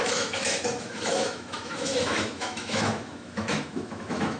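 LED recessed retrofit light being worked up into a ceiling can by hand: a string of irregular clicks and scrapes as the trim rubs and catches against the housing, the loudest right at the start.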